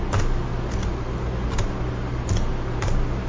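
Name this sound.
computer keyboard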